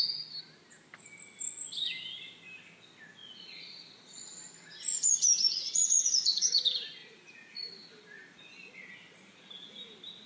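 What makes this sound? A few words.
bird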